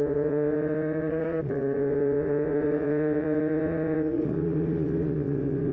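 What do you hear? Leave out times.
Yamaha MT-09's inline-three engine through a Yoshimura R55 slip-on exhaust, accelerating hard through several upshifts, each a sudden drop in pitch.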